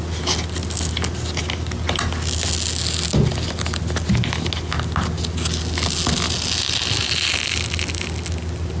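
A clear adhesive gel cushion pad being peeled off a sandal's insole: faint sticky tearing and crackling, with a few small clicks at first and a longer peel about two thirds of the way through.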